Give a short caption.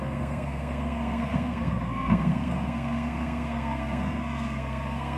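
Gehl 7810E skid steer loader's turbocharged engine running steadily.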